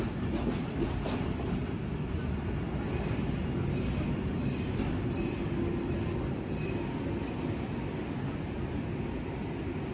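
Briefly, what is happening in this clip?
Steady rumble of a train carriage's wheels on the rails, heard from inside the carriage as it runs through a tunnel.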